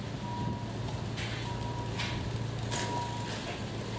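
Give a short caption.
Ambulance engine idling as a steady low hum.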